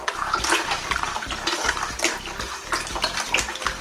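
A plastic paddle stirring crushed blackberries and rhubarb with sugar and water in a plastic fermentation bucket. The liquid sloshes and splashes, with many small clicks of fruit and paddle, as the sugar is stirred to dissolve it.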